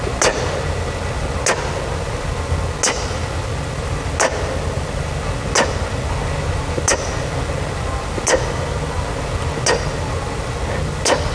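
Sharp, clock-like ticks at even spacing, about one every second and a half, over a steady low hum.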